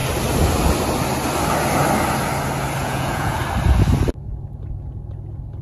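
Small waves washing onto a sandy beach, with wind buffeting the microphone in gusts. About four seconds in, this cuts off suddenly to the quieter, steady low rumble inside a car's cabin.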